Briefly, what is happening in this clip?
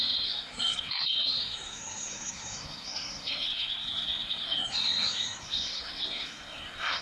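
Several wild songbirds singing and calling at once, a dense overlapping mix of high chirps, trills and whistles.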